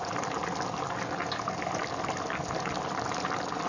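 Spiced water and rice for dum biryani boiling in a kadai, bubbling steadily.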